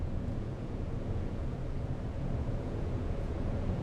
Unnamed Road, Malton, UK - inside church porch ... outside storm erik ...
inside church porch ... outside ... on the outskirts of storm erik ... open lavaliers on T bar on tripod ...
9 February 2019, 07:50